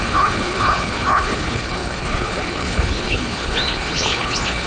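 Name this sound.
crow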